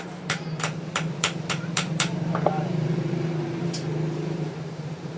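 Light hammer taps on the riveted steel pivot of hand-forged tongs on an anvil: about eight quick taps, roughly four a second, then a brief metallic ring and one more tap. A steady low hum runs underneath.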